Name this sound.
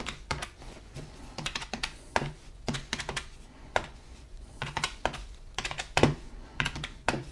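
calculator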